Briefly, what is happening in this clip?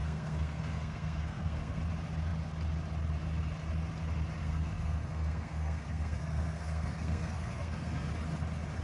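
Rice combine harvester's engine running at a steady low drone while it cuts and threshes rice.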